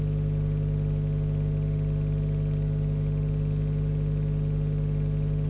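Steady low electrical hum with a faint hiss and nothing else: the noise floor of a soundtrack that carries no recorded sound.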